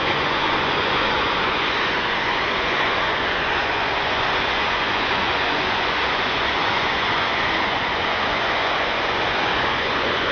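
Steady, loud roar of a large gas fire, burning gas jetting up in a tall column of flame, with no break or change in level.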